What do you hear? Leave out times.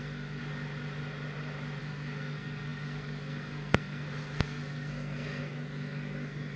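Hampton Bay Callaway ceiling fan running on low speed with a steady motor hum.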